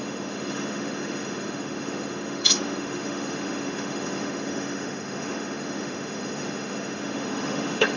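Soil drill rig's engine running steadily, with steel drill rods clinking against metal: one ringing clink about two and a half seconds in and two more close together near the end.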